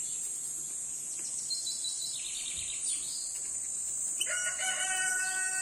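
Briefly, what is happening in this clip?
Songbirds calling outdoors in short, rapid trilled phrases, repeated a few times.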